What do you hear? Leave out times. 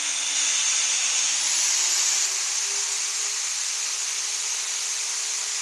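Handheld electric polisher running continuously on a stainless steel handrail: a steady motor whine over a strong hiss.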